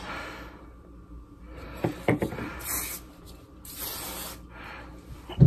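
About three short hissing sprays, like bursts from an aerosol can, with handling knocks about two seconds in and again near the end, where they are loudest.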